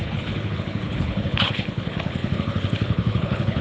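A small engine running steadily nearby, a low rumble of fast, even pulses, with one short higher sound about one and a half seconds in.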